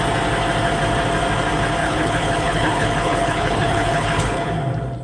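Super-Precision SOM-461 turret lathe running steadily in reverse, with a faint steady whine, then switched off about four and a half seconds in and winding down.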